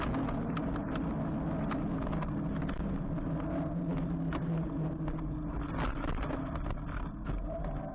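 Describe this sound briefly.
Electric bike riding over snow: a loud, steady motor whine with several held tones that drift slightly in pitch, over rough rolling noise from the tyres, with scattered sharp clicks and knocks.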